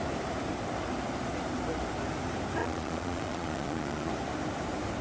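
Ornamental fountain's water jets splashing into the basin: a steady, even rush of water.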